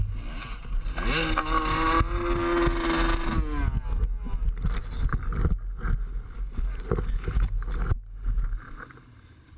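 Enduro dirt bike engines revving hard. About a second in, one engine climbs and holds at high revs for a couple of seconds before dropping back, followed by irregular knocks and clatter; the sound falls away near the end.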